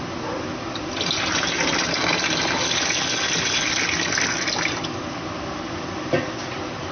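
Water poured from above into a plastic tub water dish, splashing steadily for about four seconds and then stopping. A single sharp knock follows near the end.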